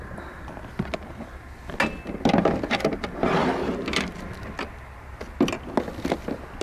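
Hands rummaging through a clear plastic storage bin and plastic food bags: scattered knocks and clicks of hard plastic, with a stretch of bag rustling about three seconds in.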